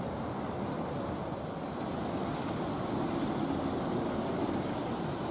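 Steady street traffic noise on a wet road, with a van passing close by about three seconds in.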